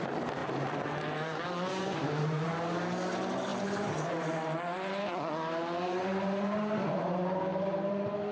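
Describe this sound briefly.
Rally car engines at full throttle, the revs repeatedly climbing and dropping through quick gear changes as the cars drive past and through corners, with tyres squealing at times.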